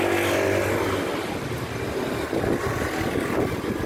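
City street traffic: a vehicle engine's steady hum for about the first second, then rough wind noise buffeting the phone's microphone.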